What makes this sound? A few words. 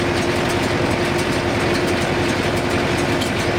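tractor baler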